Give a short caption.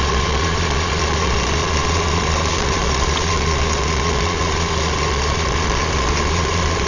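Diamond DV20 Katana's Rotax 912 flat-four engine and propeller running at a steady speed, heard inside the cockpit.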